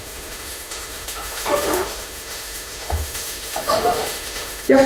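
Courgette, pea and feta fritters sizzling faintly in oil in a frying pan while a spatula works under them, with a short, sharp knock of the spatula against the pan a little before the end.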